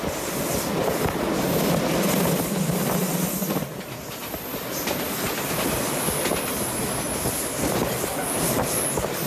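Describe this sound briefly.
Passenger train running, heard through an open carriage window.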